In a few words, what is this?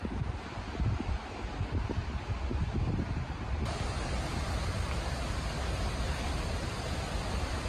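wind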